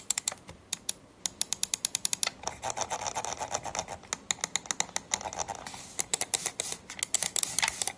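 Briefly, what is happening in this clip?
AJAZZ AJ199 gaming mouse's buttons clicked over and over, in quick runs of sharp, light clicks.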